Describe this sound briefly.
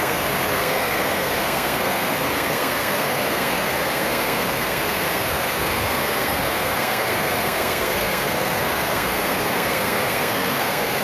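Heavy rain falling steadily on a metal roof, an even, unbroken wash of sound.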